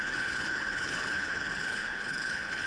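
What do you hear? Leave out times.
Indoor racing go-kart running at speed on track, with a steady high-pitched whine held throughout.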